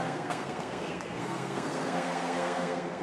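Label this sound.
ATV engine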